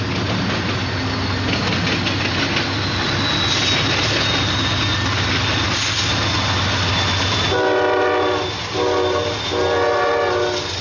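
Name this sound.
train horn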